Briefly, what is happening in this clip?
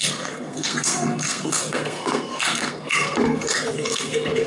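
Close-up eating sounds of people eating chicken inasal (Filipino grilled chicken) and rice with their hands: chewing and wet lip-smacking, heard as an irregular run of short, sharp clicks.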